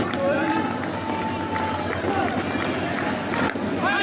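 Ballpark crowd murmur with faint voices, then near the end a single sharp pop of a 143 km/h fastball smacking into the catcher's mitt: a called strike on the inside corner.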